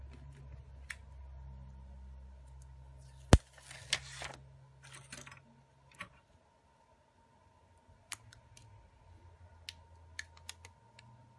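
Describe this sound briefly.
Small clicks and taps from smartphone parts being handled on a silicone repair mat.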